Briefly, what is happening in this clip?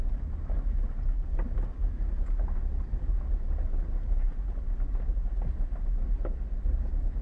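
Chevy Silverado 4x4 pickup heard from inside the cab, crawling over a rough rocky dirt road: a steady low rumble of engine and tyres, broken by scattered knocks and rattles as the truck rolls over rocks.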